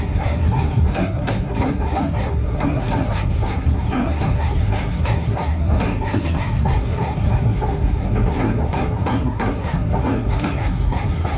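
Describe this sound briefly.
Mechanical power hammer striking a red-hot steel billet in rapid repeated blows over the steady rumble of the running machine, forging a hammer head.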